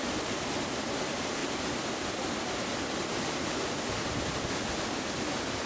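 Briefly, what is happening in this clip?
Waterfall pouring over rock into a pool.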